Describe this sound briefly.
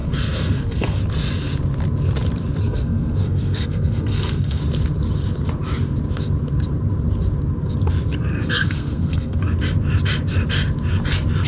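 Newborn French Bulldog puppies suckling at their mother's teats: many small wet clicks and smacks over a steady low rumble.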